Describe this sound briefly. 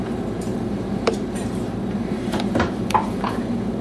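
Yogurt being scooped out of small pots into a blender: soft squishes and scattered light clicks and taps of a spoon against the pots, over a steady low hum.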